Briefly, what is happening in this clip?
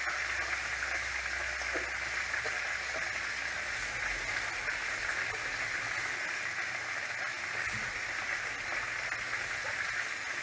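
Chicken frying in hot oil: a steady sizzling hiss with faint crackles.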